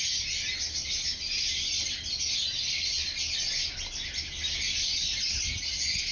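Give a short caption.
Dense, continuous chorus of many small birds chirping at once, with a low rumble underneath.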